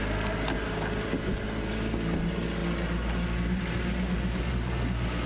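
1956 Johnson Javelin 30 HP outboard, a two-cylinder two-stroke, running steadily under way and pushing a small fiberglass runabout across a lake. The rush of wind and water is mixed in throughout.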